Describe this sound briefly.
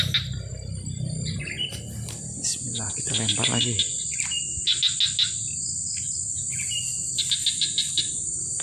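Insects calling: a steady high-pitched drone.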